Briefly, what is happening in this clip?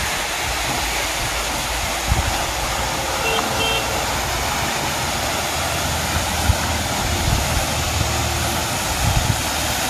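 Waterfall rushing.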